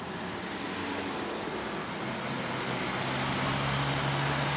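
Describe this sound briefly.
Jet engine noise of a Boeing 787-8 Dreamliner's GEnx turbofans on landing approach.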